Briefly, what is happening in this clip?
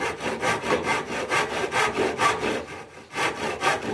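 Hand saw cutting through a small piece of wood with quick back-and-forth strokes, in several runs separated by short pauses.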